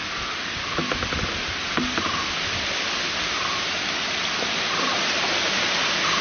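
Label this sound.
bird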